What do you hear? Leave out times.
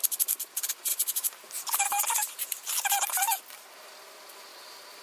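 Mini 4-way nail buffer block rubbed back and forth over a fingernail in bursts of quick scratchy strokes with short pauses, smoothing down a Crazy Glue nail patch.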